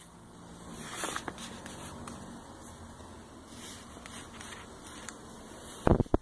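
A hand rubbing and smoothing paper transfer tape over a vinyl decal on a stand mixer's metal body, a soft, uneven papery rubbing. Near the end comes a quick run of about eight sharp ticks in under a second.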